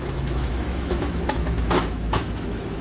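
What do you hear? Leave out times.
Metal tools clanking and knocking in a workshop.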